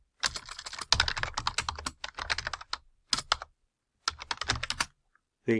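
Typing on a computer keyboard: a fast run of keystrokes, a short pause, then a second shorter run, stopping about a second before the end.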